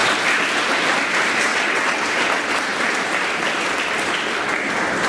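Audience applauding: a dense clapping that starts suddenly and eases slightly near the end.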